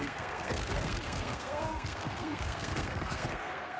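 Stadium crowd noise at a football game, with players' brief shouts and crackling impacts of pads and helmets during a tackle. It cuts off shortly before the end.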